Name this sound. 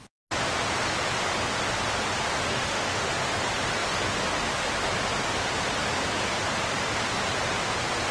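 noise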